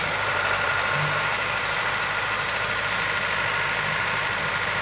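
Renault Ceres tractor's diesel engine running steadily while it pulls a topper mower through rushes, with a steady high whine above the engine note.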